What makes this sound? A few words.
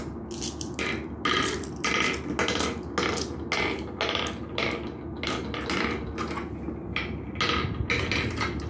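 marbles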